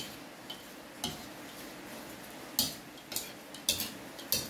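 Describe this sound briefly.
Metal spatula scraping and clanking against a steel wok while dry-roasting a wokful of grasshoppers, about a dozen sharp knocks at uneven intervals over a steady faint hiss.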